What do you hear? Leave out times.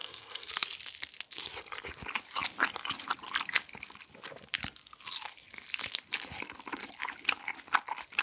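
Close-miked biting and chewing of sauced Korean fried chicken with a thin batter: a continuous run of irregular crunchy, wet clicks from mouth and coating.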